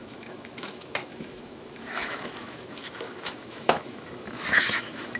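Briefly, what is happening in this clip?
Juggling balls slapping and clicking into the hands as they are caught and handled, in an irregular scatter of short strikes.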